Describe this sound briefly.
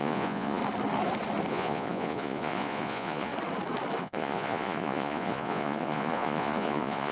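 Wind buffeting the microphone, mixed with the steady running of a small boat's outboard motor.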